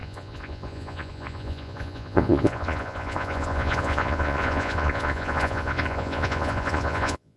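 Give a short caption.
Pot of kimchi sujebi (kimchi hand-torn dough soup) bubbling at the boil on an induction hob, the bubbling growing louder.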